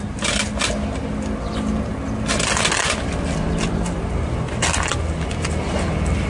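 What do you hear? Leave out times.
Prairie dogs gnawing on a puffed rice cake: short, crisp crunches and snaps at irregular intervals, some in quick little clusters.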